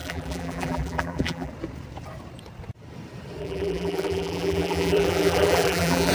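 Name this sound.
car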